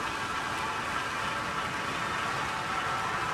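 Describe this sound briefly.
Falcon 9 Block 5 rocket's nine first-stage Merlin engines running just after liftoff, a loud, steady, dense rumble.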